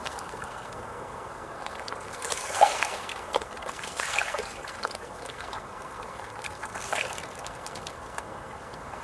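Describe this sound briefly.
Water trickling and lapping.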